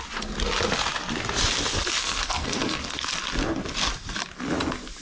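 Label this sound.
plastic bag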